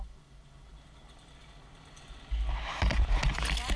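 A pickup truck driving past close by on a dirt and gravel road, coming in with a low rumble over the second half and loose stones crunching and popping under its tyres in the last second or so.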